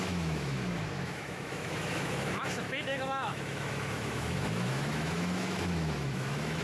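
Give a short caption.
Kubota L3602 tractor's diesel engine running, its speed raised and lowered several times.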